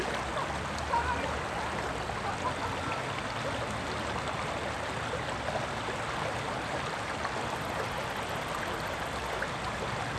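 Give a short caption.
Shallow river riffle: water rushing steadily over rocks and stones.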